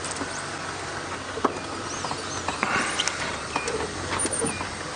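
Outdoor bush ambience: faint, wavering high-pitched chirps twice, scattered small clicks and rustles, over a low steady hum.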